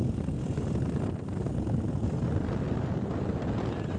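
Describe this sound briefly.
Wind rushing over a phone's microphone while riding on a motorbike, a steady rumble with the bike's engine and road noise underneath.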